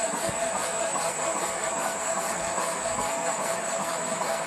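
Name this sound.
shock dyno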